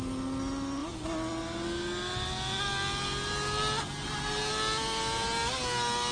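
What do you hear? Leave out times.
Dodge Challenger Scat Pack's 6.4-litre (392) HEMI V8 accelerating, heard from inside the cabin, its revs climbing steadily with a few brief hitches along the way.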